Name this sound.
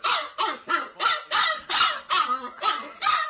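dog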